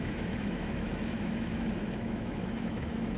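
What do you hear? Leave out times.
Engine and road noise of a moving car, heard from inside the cabin.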